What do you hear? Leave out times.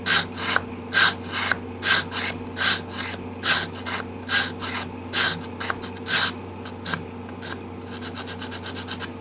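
80-grit sandpaper on a beveled Lexan block rubbed by hand in short strokes against the mahogany heel of a guitar neck along its dovetail, taking the heel down to change the neck angle for a neck reset.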